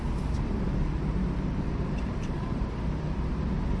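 Steady low-pitched background noise with no distinct events.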